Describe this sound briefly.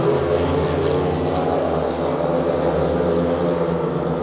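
Several speedway bikes racing around the track, their 500 cc single-cylinder methanol engines rising and falling in pitch as they accelerate down the straights and ease into the bends.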